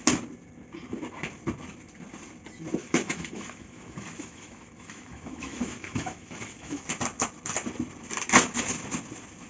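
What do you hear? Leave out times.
Shiny gift wrapping crinkling and rustling as a parcel is unwrapped by hand.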